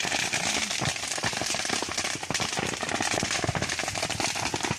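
Brush fire crackling and popping as grass and banana plants burn, a dense run of sharp pops over a steady hiss.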